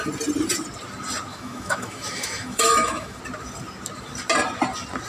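China plates and a steel container clinking as they are handled and set down: a few light knocks, with one sharper clink about two and a half seconds in that rings briefly, and two more knocks near the end.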